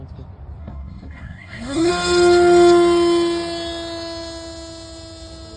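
Small fixed-wing UAV's motor and propeller spooling up to full throttle for takeoff. About one and a half seconds in, a whine rises sharply, then holds one steady pitch. It is loudest for a second or so, then fades as the plane heads away.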